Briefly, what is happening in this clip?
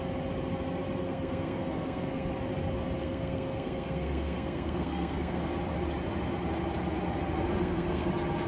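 Okuma Crown 762S-SB CNC lathe running.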